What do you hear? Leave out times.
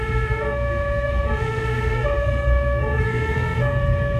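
A fire engine's two-tone German siren (Martinshorn) is sounding.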